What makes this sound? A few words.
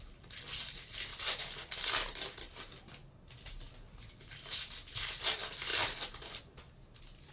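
foil wrapper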